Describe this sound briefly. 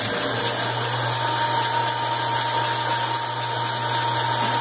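Forest 230 band saw starting abruptly and running steadily with a low motor hum and a loud hiss while its blade cuts through a cardboard box.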